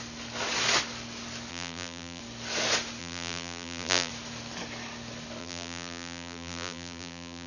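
A steady low electrical hum, with four short rustling noises as a hand moves among the towels of a whelping bed, the sharpest a little past the middle.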